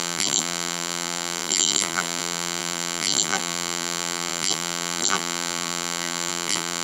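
Computer mouse button clicking, mostly in quick press-and-release pairs, about seven times at irregular gaps of roughly a second. There is a quicker cluster of several clicks about one and a half seconds in. Between the clicks it is near silence.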